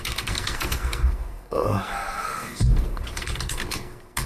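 Typing on a computer keyboard: a run of quick key clicks, with a dull thump about two and a half seconds in.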